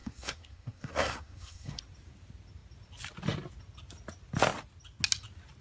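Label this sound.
shovel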